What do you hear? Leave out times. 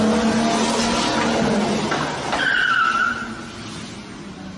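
SUV engine revving hard with tyres squealing as it rams and shoves parked cars, with several sharp crashes of impact.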